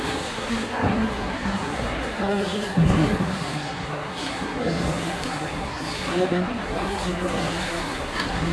Central Area, Cluj-Napoca, Rumänien - Cluj, hungarian theatre, studio
Inside the studio hall of the hungarian theatre. The sounds of silent conversations and warm upmovements of a dancer on stage.
international city scapes - topographic field recordings and social ambiences
Cluj-Napoca, Romania